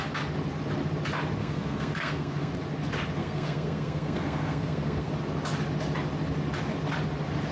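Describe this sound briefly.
Indesit IDC8T3 condenser tumble dryer running mid-cycle: a steady hum from the motor and fans, with irregular clicks and knocks as the load tumbles in the drum.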